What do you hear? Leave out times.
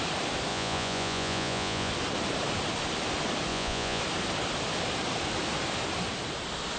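Waterfall pouring steadily onto boulders and into a pool, a constant rush of water.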